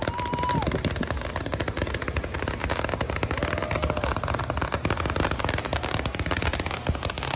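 Consumer fireworks going off in rapid succession: a dense, unbroken string of crackling pops and bangs. Three short whistling tones sound over it, about half a second in, about three and a half seconds in, and near the end.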